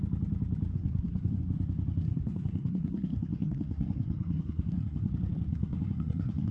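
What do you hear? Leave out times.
Can-Am ATV's big-bore-kitted 840 V-twin engine idling steadily, a continuous low exhaust rumble.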